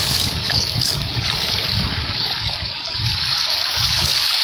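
Small waves lapping and trickling over a pebbly beach: a steady wash of water.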